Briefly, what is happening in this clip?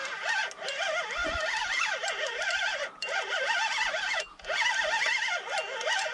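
Fishing reel being cranked to bring in a hooked channel catfish. Its gears give a whirring whine that wavers in pitch as the handle speed changes, with a couple of short pauses.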